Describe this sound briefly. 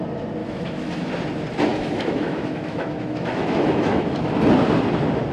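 Hitachi EX8000 mining excavator's diesel engines running with a steady low drone and mechanical clatter.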